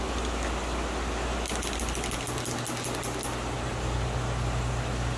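A quick run of about a dozen sharp ratcheting clicks, about one and a half seconds in, as a ratchet is worked by hand. A steady low hum continues underneath.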